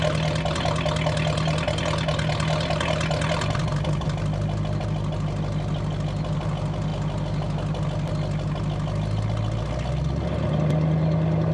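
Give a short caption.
1967 Buick Riviera's 430 cubic-inch V8 heard at the exhaust, idling steadily.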